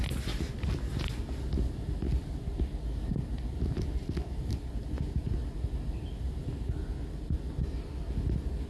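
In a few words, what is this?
camera handling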